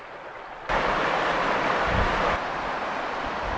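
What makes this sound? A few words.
stream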